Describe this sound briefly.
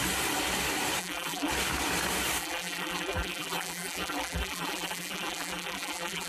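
Hand-cranked spiralizer cutting a raw sweet potato into noodles, a steady scraping noise with a few faint ticks as the crank turns.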